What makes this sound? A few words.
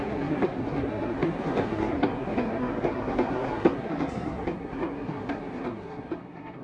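freight train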